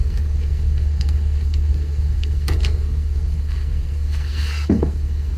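Scattered light metallic clicks and handling noises from clamps being worked onto a wire rope's broomed-out end, with one short knock about five seconds in, over a steady low hum.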